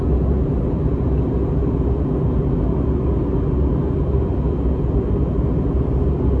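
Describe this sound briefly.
Steady cabin noise of an Airbus A321neo airliner on its approach: engine and airflow hum with a few constant tones.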